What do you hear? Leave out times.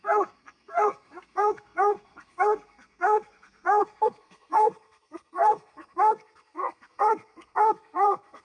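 Black-and-tan coonhound barking treed at the foot of a tree.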